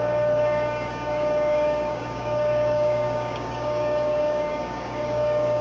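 Steady hum of running machinery, with a whine that swells and fades about once a second.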